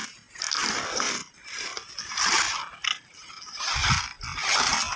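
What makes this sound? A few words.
cow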